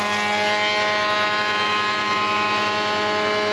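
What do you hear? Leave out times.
Sedgwick spindle moulder running with a steady humming whine while a power feeder drives a jig-held wooden newel post cap past the cutter.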